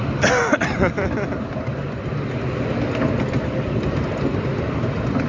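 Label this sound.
miniature train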